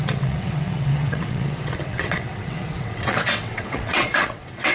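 A screw-type puller is turned against a ceiling fan's metal housing, with a steady low rumble. From about halfway there are four or five sharp metallic clanks and clinks as the housing comes apart and its metal parts knock together.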